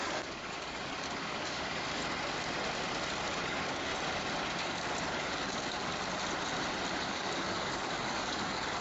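Steady din of a C&D waste recycling plant running, a continuous machinery noise with no distinct rhythm. About half a second in it drops suddenly and then slowly builds back up.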